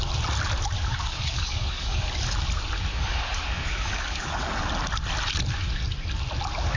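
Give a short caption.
Sea water sloshing and splashing right at a camera held at the water's surface, with wind rumbling on the microphone.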